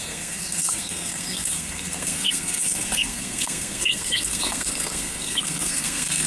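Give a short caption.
Domestic chickens clucking, with short high chirps now and then and scattered clicks and rustles as they move about in the feed.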